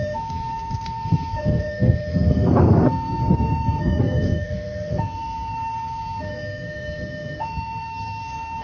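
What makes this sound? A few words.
crossing alarm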